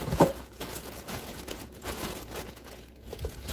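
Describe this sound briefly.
Plastic wrapping crinkling and cardboard dividers rubbing as plastic-wrapped cookware is handled and pulled out of its box.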